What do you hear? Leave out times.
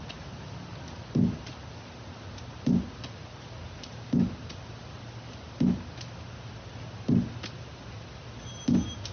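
A lacrosse ball being thrown and caught with a lacrosse stick in a steady drill.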